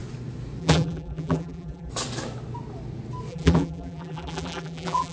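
Checkout barcode scanner giving short single beeps, about four in all, as items are scanned, with a few sharp knocks and rustles of goods being handled on the counter; the loudest knock is near the middle.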